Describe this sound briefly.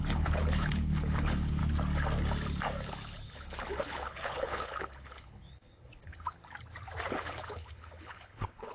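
A motor runs with a steady low hum while water splashes and trickles.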